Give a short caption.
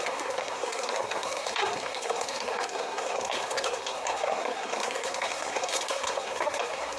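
Wood logs burning in an open fireplace: a steady crackle of small snaps.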